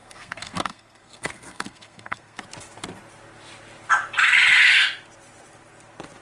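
Kittens scuffling on a concrete floor: scattered light taps and scrapes from paws and bodies. About four seconds in comes a loud, harsh, noisy burst lasting about a second.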